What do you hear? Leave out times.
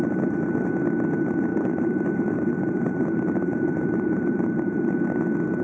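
Boeing 737 jet engines at full power during lift-off and climb-out, heard from inside the passenger cabin: a steady, even roar with a thin constant whine above it.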